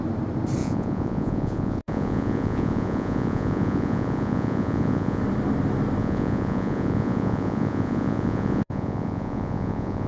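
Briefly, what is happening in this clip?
Steady low rumble of the MV Normandie ferry under way, with a faint engine hum, broken by four momentary dropouts.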